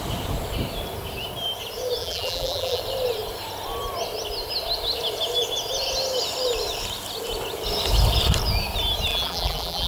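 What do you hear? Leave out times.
Spring chorus of many songbirds, chirping and trilling continuously.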